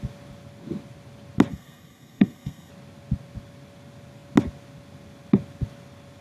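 Scattered sharp clicks of computer mouse and keyboard use, four of them louder than the rest, over a faint steady electrical hum.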